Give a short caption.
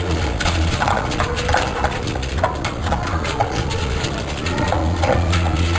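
A pit bull terrier rummaging among stored plastic bottles and containers while searching out hidden food, making irregular small clicks and knocks.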